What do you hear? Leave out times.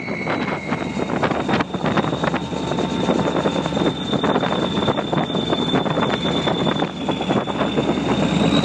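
Vehicle engine running with a steady low drone and a thin high whine.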